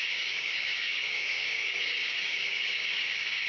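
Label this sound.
insects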